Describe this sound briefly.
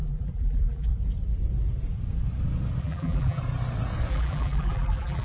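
Low, steady rumble of a car driving slowly over a rough dirt track, heard from inside the cabin.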